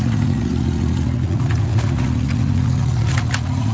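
Ford Bronco II's V6 engine running at low, steady revs, its pitch shifting slightly about one and a half seconds in, with a few sharp cracks about three seconds in as the tires work over a pile of broken boards.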